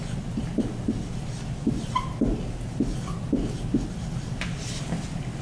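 Dry-erase marker writing on a whiteboard: a run of short, irregular strokes and taps, with two brief high squeaks of the tip, one at the start and one about two seconds in.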